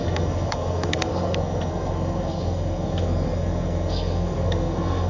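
Kubota L4508 tractor's diesel engine running steadily, faint and still some way off, as it tills a flooded rice paddy on cage wheels. A few short sharp clicks about half a second in.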